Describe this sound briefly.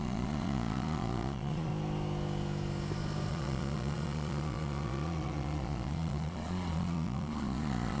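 A motor vehicle's engine running steadily while on the move, its pitch slowly rising and falling as it speeds up and slows down.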